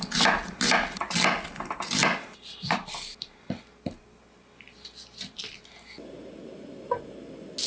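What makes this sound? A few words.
cooking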